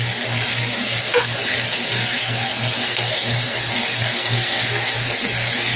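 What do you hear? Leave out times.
Beef neck bones sizzling in hot fat in a deep skillet as they are turned with a fork, a steady hiss.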